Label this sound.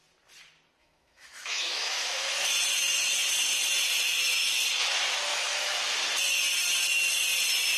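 angle grinder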